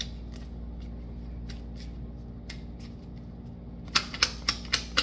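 A tarot deck being shuffled by hand: a few light card clicks, then from about four seconds in a run of sharp snaps, about four a second.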